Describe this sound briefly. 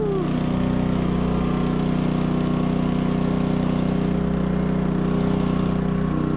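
Honda snowblower's four-stroke engine running steadily just after starting. Its pitch wavers briefly a few times.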